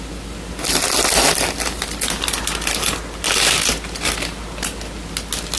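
Clear cellophane flower sleeves around a rose bouquet crinkling as they are handled: a long rustle about half a second in, a shorter one near the middle, then scattered small crackles.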